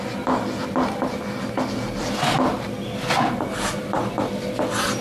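Chalk tapping and scraping on a chalkboard as letters are written and underlined: a string of sharp clicks, one or two a second, with a few longer scratchy strokes around the middle.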